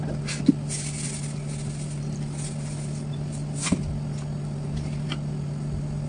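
Salt sprinkled from a canister onto raw fish pieces: a faint hiss about a second in and a couple of light taps, over a steady low hum.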